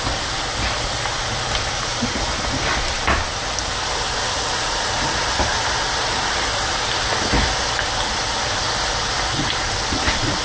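Chiacchiere dough strips deep-frying in a pan of hot oil: a steady sizzle with a few small pops and crackles. The oil is at frying temperature, bubbling hard around the dough.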